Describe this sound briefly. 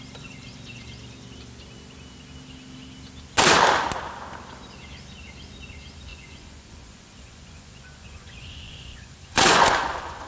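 Ruger 22 Charger .22 LR pistol with a suppressor, firing CCI 40-grain target rounds.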